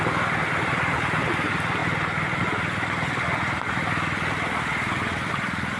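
Motorcycle engine running steadily while the bike is ridden through shallow floodwater, with a steady rushing noise over it.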